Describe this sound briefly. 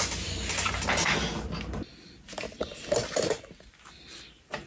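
Handling noise: a canvas purse and things on a worktable being moved and set down, with small knocks and rustles.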